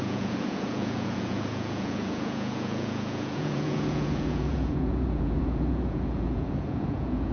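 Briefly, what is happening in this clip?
Steady engine drone of a vehicle, a low hum with some hiss.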